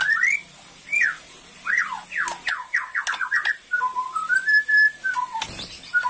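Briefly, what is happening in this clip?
White-rumped shama (Borneo murai batu) singing a continuous stream of short whistled notes that glide up and down in pitch.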